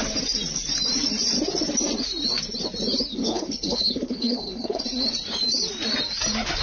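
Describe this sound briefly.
Domestic pigeons cooing steadily as a flock, with several short bursts of wing flapping as birds fly up and land.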